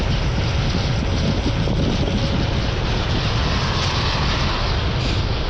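Wind buffeting the microphone in a steady low rumble.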